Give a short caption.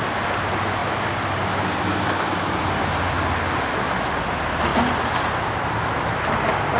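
Steady road traffic noise of cars passing, with low engine hum early on.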